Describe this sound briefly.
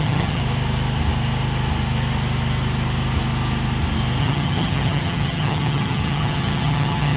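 Steady, unchanging drone of a running engine or motor.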